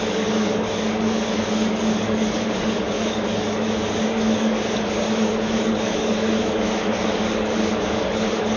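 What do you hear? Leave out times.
HVLP spray gun hissing as it sprays paint, the air cutting in and out as the trigger is pulled and released.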